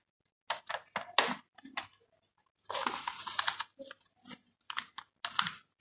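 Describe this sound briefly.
A sheet of paper rustling and crinkling in irregular short bursts as it is folded by hand into origami.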